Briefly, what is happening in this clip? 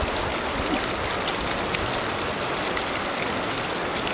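Steady rush of flowing water.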